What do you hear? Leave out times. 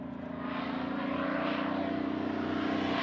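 A single-engine WWII warplane's piston engine flies past.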